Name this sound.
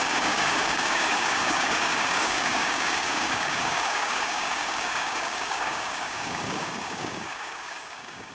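running water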